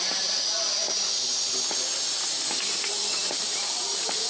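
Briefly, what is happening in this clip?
A steady, high-pitched chorus of forest insects, its pitch band shifting up and down a few times, with faint scattered ticks and faint distant voices underneath.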